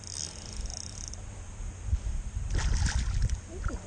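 Water splashing as a small bass is reeled up to the side of the boat, with a brief high whir in the first second and splashes that get louder toward the end.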